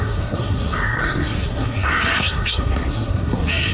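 A bird calling outdoors: three short pitched calls about a second apart over quiet background.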